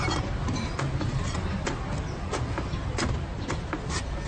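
Steady low rumble of street traffic, with a run of sharp taps or clicks about every half second.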